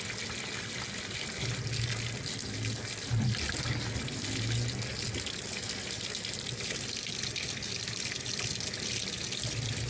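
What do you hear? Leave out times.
2012 LG top-load washing machine filling: water pours in steady streams from the top inlet onto the clothes, splashing with a constant hiss.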